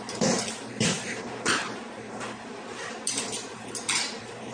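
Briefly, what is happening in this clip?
Scattered light metal clinks and knocks, about a dozen spread irregularly, from a propane torch and steel workpieces being handled on a workshop bench, over a faint steady hum.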